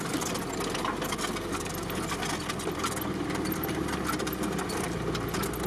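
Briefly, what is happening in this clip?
Off-road vehicle's engine running steadily as it drives along a rutted mud track, heard from inside the cab, with frequent clicks and knocks from the body and track.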